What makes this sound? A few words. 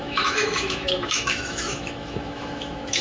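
cutlery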